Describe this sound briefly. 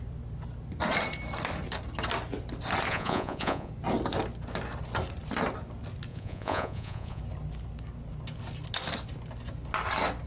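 SATA and power cables being handled and their connectors pushed onto hard drives inside a desktop computer case.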